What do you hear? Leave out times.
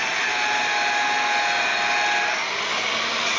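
Corded rotary polisher with a foam pad running steadily, buffing rubbing compound into a plastic headlight lens; its motor whine wavers slightly in pitch.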